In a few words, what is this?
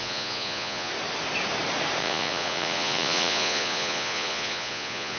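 ocean waves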